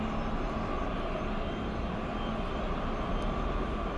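Jet aircraft engines running steadily: a continuous low rumble with a faint whine, without distinct events.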